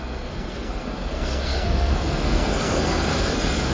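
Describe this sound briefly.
Hong Kong double-decker electric tram running along street track, heard on board.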